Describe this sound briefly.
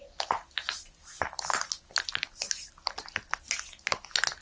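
Oiled fingers massaging the face of a mannequin head.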